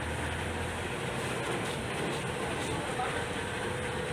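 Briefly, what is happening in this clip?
Areca nut peeling machine running, its electric motor driving the peeling rollers, a steady mechanical noise with a constant hum as the husks of young nuts are stripped off.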